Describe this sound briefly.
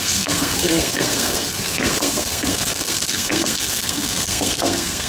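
Chilli sambal frying and sizzling in a wok as a wooden spatula stirs it. A steady hiss runs throughout, with scattered sharp pops and clicks.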